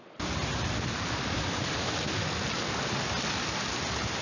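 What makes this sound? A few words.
river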